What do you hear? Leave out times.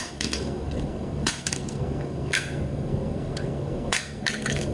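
ETS polymer Glock pistol magazines dropped from arm's height onto hard ground in a drop test.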